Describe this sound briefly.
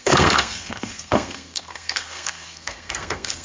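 A few metal clanks and clicks as a socket and extractor are fitted.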